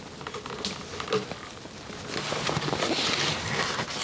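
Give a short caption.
Black plastic pipe being twisted and forced into the rubber seal of an orange soil-pipe Y fitting, lubricated with soapy water.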